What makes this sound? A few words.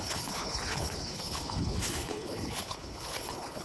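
footsteps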